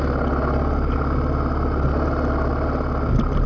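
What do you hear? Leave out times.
Off-road enduro motorcycle engine running as the bike rides a rough, rutted dirt track, fairly steady but easing off briefly a couple of times.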